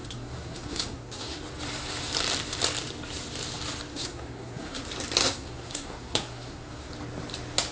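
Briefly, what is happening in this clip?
Paper burger wrapper crinkling in short spells as it is handled, with scattered small clicks.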